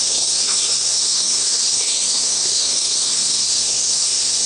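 Cicadas droning in a steady, high-pitched chorus.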